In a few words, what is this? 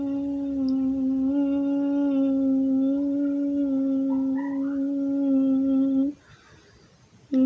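humming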